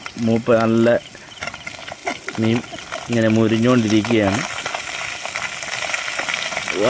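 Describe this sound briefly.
Fish curry sizzling in a metal pot over an open wood fire.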